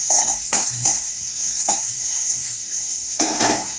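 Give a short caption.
Spice tempering (cumin, mustard seeds, curry leaves, garlic, asafoetida and turmeric) sizzling in hot oil in a kadhai.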